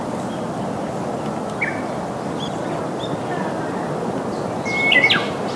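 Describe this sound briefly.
Birds chirping.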